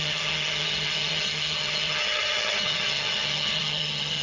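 Cordless angle grinder with a cut-off wheel running steadily under load as it cuts the sheet steel of a car's radiator support, with a high whine over a hiss.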